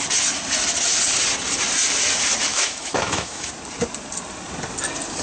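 Paper towel rustling and crinkling as it is handled, then a few sharp knocks and clinks as a metal wire whisk is put down on it, the loudest about three seconds in.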